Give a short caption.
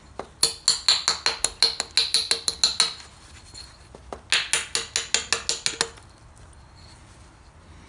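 A copper-tipped flintknapping tool tapping along the edge of a piece of obsidian.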